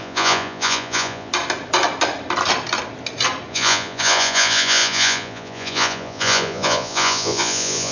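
A metal spatula scraping and stirring scrambled eggs, bacon and home fries in a large hand-forged frying pan, in quick strokes a couple of times a second. Near the end the strokes stop and the food sizzles steadily in the hot pan.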